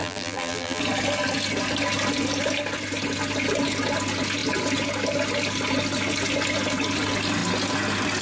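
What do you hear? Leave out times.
Aquarium filter outflow pouring in two streams onto the surface of the tank water, a steady splashing trickle, because the water level has dropped low (shallow). A steady low hum lies beneath it.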